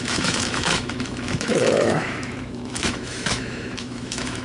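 Plastic shipping bag being slit open with a utility knife: irregular crinkling and sharp crackling clicks, with louder snaps about a second in and again about three and three and a half seconds in.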